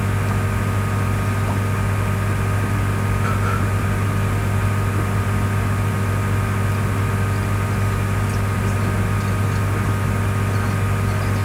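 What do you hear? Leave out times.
Steady low hum with a few faint constant tones above it and a light hiss, unchanging throughout: background room and equipment noise.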